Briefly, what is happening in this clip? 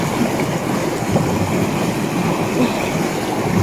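Shallow stream running fast over flat rocks: a steady rush and babble of water.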